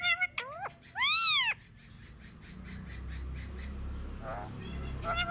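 Alexandrine parakeet calling: short squawks and two rising squeals, then one loud arching screech about a second in. A run of quick soft ticks follows for about two seconds, and a few short calls come near the end.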